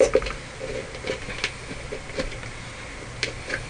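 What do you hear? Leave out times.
Hands pressing nautical rope around a pot on a craft table: faint scattered clicks and rustles.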